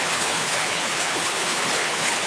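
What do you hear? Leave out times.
A steady, even hiss of noise with no distinct events in it.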